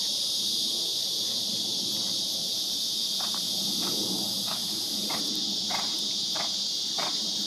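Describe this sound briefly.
Steady, high-pitched drone of insects, unbroken throughout.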